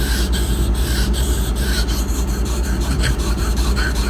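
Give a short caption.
Bark River Bravo EDC knife blade of 154CM steel drawn lightly back and forth across a whetstone, a continuous run of scraping strokes working the apex of the edge.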